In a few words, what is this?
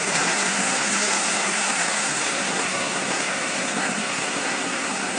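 tractor engine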